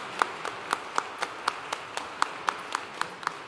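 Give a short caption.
Applause.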